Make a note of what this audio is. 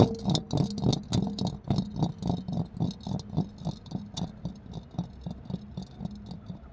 Soundscapes > Indoors
I shacked the earthen pot on hard surface and pot started waving and moving both side.